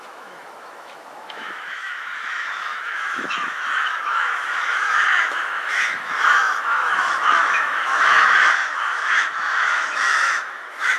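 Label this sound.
rook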